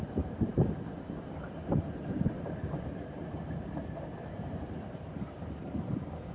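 Passenger train running, a steady rumble with irregular knocks and thuds from the wheels and carriage.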